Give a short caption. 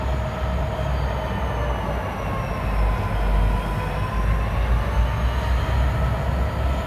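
A pair of EMD SD50-2 diesel-electric locomotives running while moving slowly.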